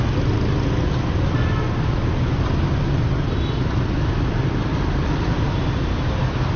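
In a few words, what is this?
traffic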